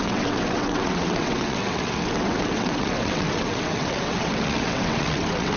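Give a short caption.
Vermeer TG7000 tub grinder running under load, its engine and hammermill grinding logs and wood waste with a loud, steady mechanical din.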